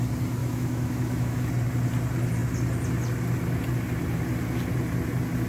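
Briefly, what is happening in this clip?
A steady, unchanging low mechanical hum.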